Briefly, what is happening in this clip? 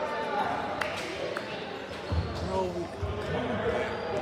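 Basketball bouncing on a hardwood gym floor during a game, with crowd and players calling out over it, echoing in the large gym.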